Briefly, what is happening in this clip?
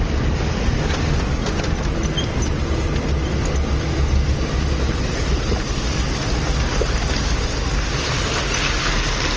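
Vauxhall Frontera Sport driving over a rough off-road track, heard from inside the cabin: the engine and drivetrain run with a steady low rumble, with a few short knocks from the body and suspension over the bumps.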